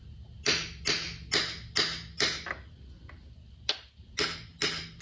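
Small hammer tapping a socket, metal on metal, to drive a new countershaft seal into a dirt bike engine case: five quick taps about half a second apart, a pause with one lighter tap, then three more taps.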